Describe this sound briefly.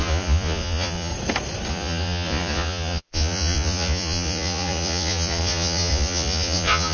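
Hot water poured in a thin stream from a gooseneck kettle onto coffee grounds in paper filter drippers, a soft steady trickle over a low hiss.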